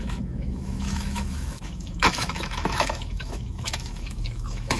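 Pizza being eaten in a car: a few faint crunches and clicks of biting and chewing over a steady low cabin hum.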